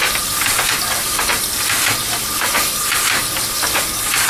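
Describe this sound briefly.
Irregular clicks and ticks from a sewer inspection camera's push cable and reel as the camera is fed down the line, over a steady hiss and a faint steady electrical whine.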